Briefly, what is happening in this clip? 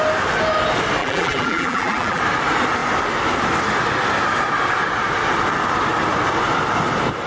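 Electric locomotive hauling a long container freight train past at close range: a steady heavy rumble and clatter of wheels on the rails.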